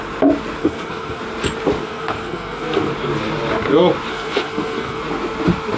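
Wooden mine timbers knocking together as they are laid into a cribbed support: one sharp knock about half a second in, then a few lighter knocks, over a steady hum.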